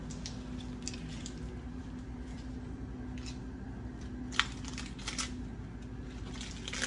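Collard green leaves being twisted and torn apart by hand, with soft scattered crinkling and ripping rustles and a sharp click about halfway through, over a low steady hum.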